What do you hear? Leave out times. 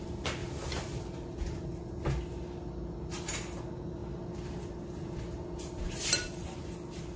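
Scattered light clinks and taps of a metal spoon against a ceramic bowl of panko crumbs.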